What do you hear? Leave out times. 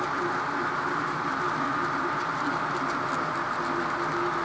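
An HO scale model freight train rolling steadily past on its track: a continuous running noise of the cars' wheels on the rails, with a low tone that breaks on and off.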